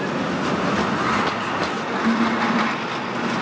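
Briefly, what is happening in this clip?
Freight train rolling directly over the microphone lying between the rails.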